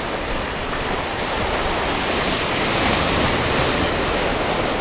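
Ocean surf breaking and washing over the rocks of a jetty, a rushing wash that swells around the middle, with wind rumbling on the microphone.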